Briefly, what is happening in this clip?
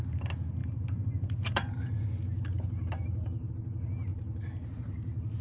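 Pliers levering against a bolt head to pry the grease cap off a front wheel hub: scattered metal clicks, knocks and scrapes.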